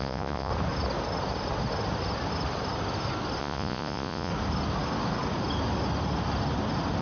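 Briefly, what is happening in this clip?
Outdoor field ambience: a steady low rumble of wind and distant traffic, with insects trilling high up in a fast, even pulse.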